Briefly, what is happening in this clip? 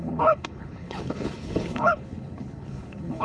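Canada goose honks.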